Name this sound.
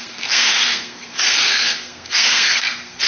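spray can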